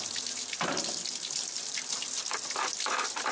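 Water running from a tap into a ten-litre canister as it fills, a steady rush with uneven splashing.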